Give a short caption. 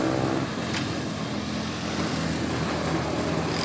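Small tilting-drum concrete mixer turning, its load of sand, gravel and mortar churning in the drum.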